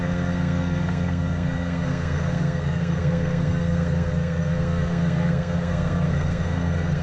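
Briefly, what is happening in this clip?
Engine and pusher propeller of a flying inflatable boat, a weight-shift microlight with an inflatable hull, running steadily in cruising flight: an even drone of several held tones.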